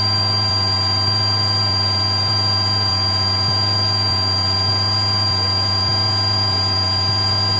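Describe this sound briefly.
Light Cessna's piston engine and propeller at full takeoff power, heard as a steady buzzing drone, with a thin high whine above it.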